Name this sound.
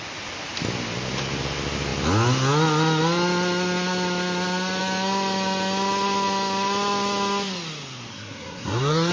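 brush cutter engine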